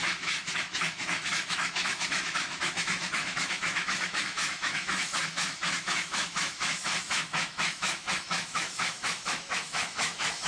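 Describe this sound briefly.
Two R class 4-6-4 'Hudson' steam locomotives working hard double-headed as they pass.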